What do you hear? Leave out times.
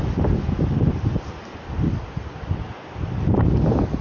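Strong gusty wind buffeting a microphone in a furry windscreen.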